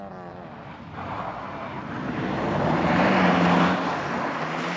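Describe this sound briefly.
Rally cars on a loose dirt stage, their engines revving hard and lifting off through the corners as several cars pass one after another. The revs climb and fall again and again, with bursts of noisy hiss as cars pass close.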